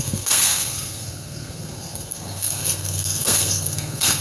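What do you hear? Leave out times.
A blade chopping at brush and woody stems near the ground. A few scattered strokes come first.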